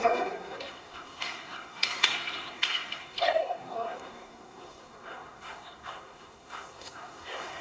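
A dog barking in short, irregular bursts while running, mixed with a woman's brief called commands.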